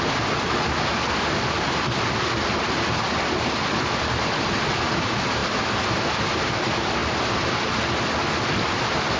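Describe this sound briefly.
Steady rush of flowing water, an even wash of noise that does not change.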